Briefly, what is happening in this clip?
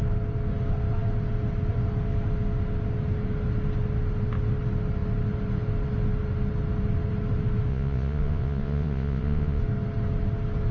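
Boeing 787-9 cabin noise in the climb after takeoff: a steady, loud rumble of the General Electric GEnx engines and airflow past the fuselage, with two faint steady tones.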